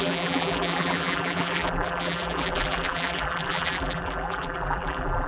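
Steady rush of a small waterfall cascading down the rock terraces into the pools.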